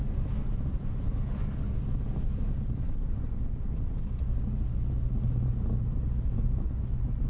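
Car engine and road noise heard from inside the cabin while driving, a steady low drone that grows a little stronger about halfway through.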